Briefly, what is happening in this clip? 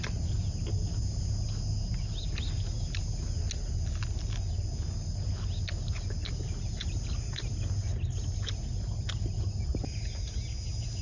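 A steady, high-pitched chorus of insects, with a low rumble underneath and many scattered sharp clicks.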